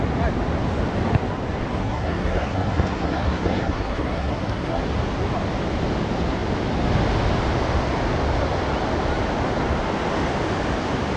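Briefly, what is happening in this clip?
Ocean surf breaking and washing up a sandy beach, a steady rush of waves.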